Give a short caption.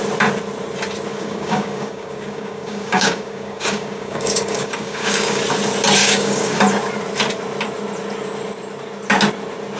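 Scattered clinks and knocks of kitchen utensils and pots, over a faint steady hum.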